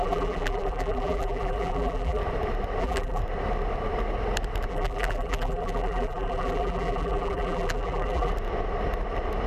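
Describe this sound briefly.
Steady rush of wind and tyre noise from a road bike rolling at speed, the wind buffeting a handlebar-mounted camera's microphone.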